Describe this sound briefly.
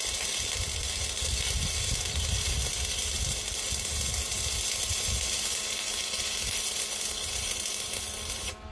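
Stick-welding (MMA) arc of a 2.5 mm Chem-Weld 7100 rutile-basic electrode crackling and sizzling steadily as it lays a butt weld; the arc burns stably along the joint.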